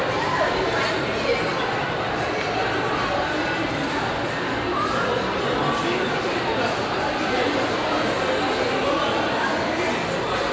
Le Passage, Tunis, Tunesien - tunis, central parc, shopping mall
Inside a newly build shopping mall, western style. A walk thru the ground and first floor with taking the moving staircases. The sound of Shopping Muzak, upstairs people eating fast food, and the steps and conversation of several people inside the building.
international city scapes - social ambiences and topographic field recordings
Tunis, Tunisia, 2 May 2012, 18:00